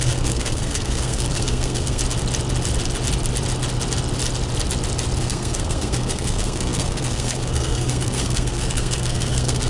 Mile End, Montreal, QC, Canada - Air conditioner broken with water drop by night
Air conditioner broken with water drop by night
REC: DPA 4060, AB